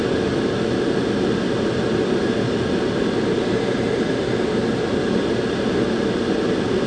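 Hot-air rework station blowing steadily onto a GPU memory chip, a continuous rushing of air with a faint fan hum, reflowing the new solder balls during reballing.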